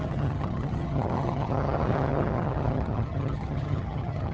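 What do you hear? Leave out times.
Ambulance siren.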